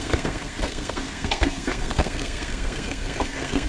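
YT Izzo trail bike rolling fast over rough dirt singletrack: a steady rumble of tyre and trail noise with an irregular clatter of knocks and rattles from the bike.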